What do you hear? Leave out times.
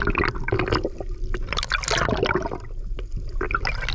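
Sea water gurgling and sloshing over a camera dipped under the surface, with several loud rushes of water as it plunges in and moves through the sea, over a steady low rumble.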